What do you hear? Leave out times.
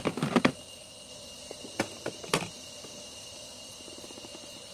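Crickets trilling steadily while objects are rummaged in a camping storage box, with a few clattering knocks.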